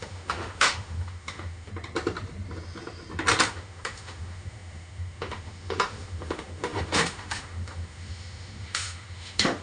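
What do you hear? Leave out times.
Irregular clicks and knocks of a Roomba robot vacuum's plastic chassis and parts being handled, with a steady low hum underneath.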